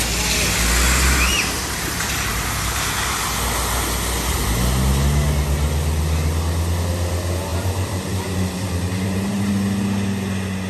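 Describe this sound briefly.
Land Rover Discovery 4x4s driving through a deep flooded ford, with water splashing and spraying around the wheels over their engines.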